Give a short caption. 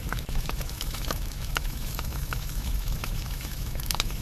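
Wood fire crackling: irregular sharp pops and snaps scattered over a steady low rumble.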